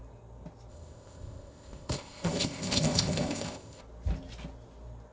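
Tap water splashing onto abalone shells in a stainless steel sink for about a second and a half, starting midway. A steady low hum runs underneath, and a dull thump comes near the end.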